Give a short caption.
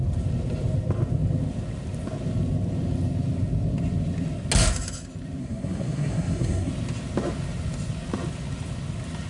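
Low, rumbling noise drone opening a black metal track.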